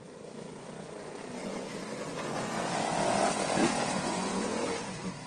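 A 110cc ATV's small engine running as the quad rides past close by: it grows louder to a peak about three and a half seconds in, then fades as it moves away.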